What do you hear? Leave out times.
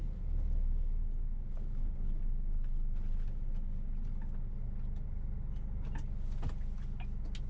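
Scania S500 truck's diesel engine running at low speed, heard from inside the cab.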